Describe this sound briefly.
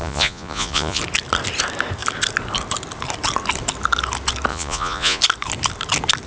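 Close-miked mouth sounds of gum chewing: a rapid, continuous stream of wet clicks and smacks right at the microphone, with a few louder swells.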